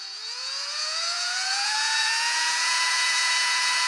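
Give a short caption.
Electric motor spinning the downforce fan of a 150 g antweight combat robot, a whine.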